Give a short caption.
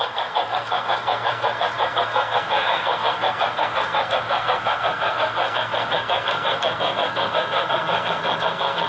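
Sound from HO scale model locomotives running on the layout.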